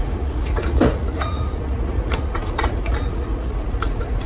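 Scattered light clicks and taps of a rubber serpentine belt and hands brushing against hoses, brackets and pulleys as the belt is fed through the engine bay, with one louder knock about a second in.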